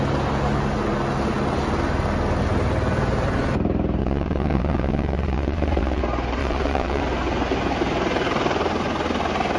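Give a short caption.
Light helicopter flying in close to land: a loud, steady rotor and turbine noise with a low drone underneath.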